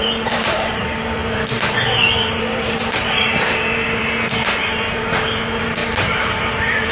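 TIG welding arc pulsed on and off in short dabs, the 'pitik' technique: about six pairs of sharp clicks a second and a half apart, over a steady electrical hum.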